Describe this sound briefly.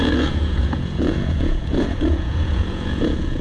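Off-road dirt bike engine revving up and down as the throttle is opened and closed again and again, heard close up from the rider's helmet, with knocks and rattles from the bike over rough ground.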